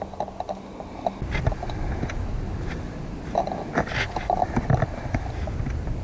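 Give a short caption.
Irregular small clicks, crackles and a few soft knocks: handling noise from a rifle held on aim with a scope-mounted camera.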